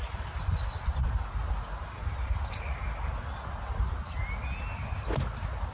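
One sharp strike about five seconds in: a golf club (wedge) hitting down into the sand under the ball on a greenside bunker shot. A low rumble and faint high bird chirps run underneath.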